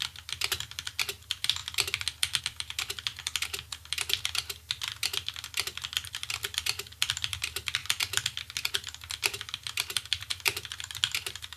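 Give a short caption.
Typing on a stock, unmodded Feker Machinic 02 mechanical keyboard with Gateron Milky Yellow Pro linear switches.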